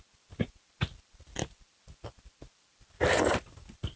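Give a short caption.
Eating sounds of people eating rice and curry with their hands.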